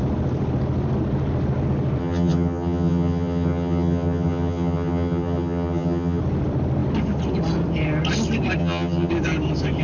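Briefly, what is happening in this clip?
Steady low drone of road and engine noise heard inside a moving vehicle's cab.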